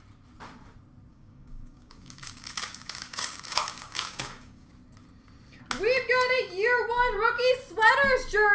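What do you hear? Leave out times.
Foil hockey card pack wrappers being torn open and crinkled, with cards shuffled in hand, in crackling bursts with short pauses.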